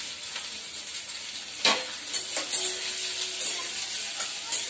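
Sliced onions sizzling as they fry in a kadhai on a gas stove, browning for a curry masala, while a spatula stirs them and knocks against the pan in a few sharp clicks.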